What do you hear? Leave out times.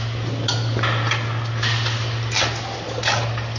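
Gorilla chewing crisp lettuce leaves.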